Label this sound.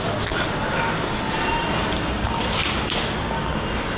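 room tone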